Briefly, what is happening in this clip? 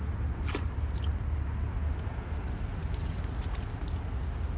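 Steel safety pins being handled, giving a few separate sharp metallic clicks and clinks over a steady low hum.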